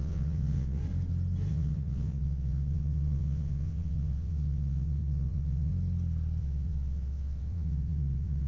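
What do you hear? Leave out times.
Car engine heard from inside the cabin: a steady low drone.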